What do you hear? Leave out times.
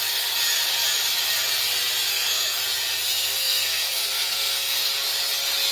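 Handheld power grinder grinding metal.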